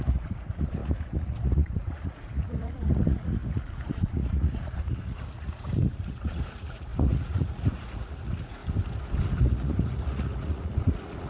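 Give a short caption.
Wind buffeting the microphone in uneven gusts.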